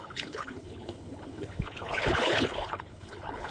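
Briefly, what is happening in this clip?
Splashing and sloshing in shallow muddy water.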